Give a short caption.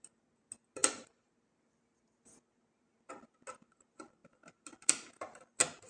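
Flush cutters snipping the soldered component leads off the back of a circuit board: about nine sharp snaps at irregular intervals, with small clatters of the board, leads and tools being handled between them.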